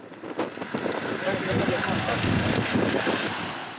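Roadside field sound: a minibus engine running, swelling and then fading, with wind on the microphone and faint voices underneath.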